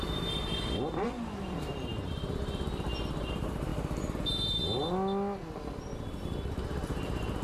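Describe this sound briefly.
Sport motorcycle engines running in slow, stop-start street traffic.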